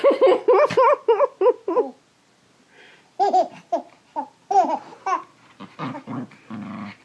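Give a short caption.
A baby laughing and babbling in quick bursts, loudest early on.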